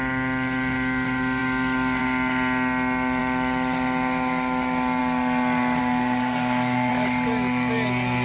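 Fuel-engined unmanned crop-spraying helicopter in flight: a steady engine and rotor drone that holds one pitch.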